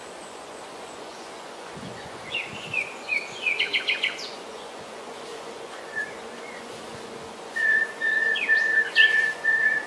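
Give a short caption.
Common nightingale singing.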